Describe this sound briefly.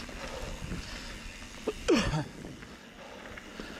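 2021 Trek Slash 7 mountain bike rolling down dirt singletrack, heard from an onboard GoPro: tyres rumbling over dirt and rock with steady clattering knocks from the bike.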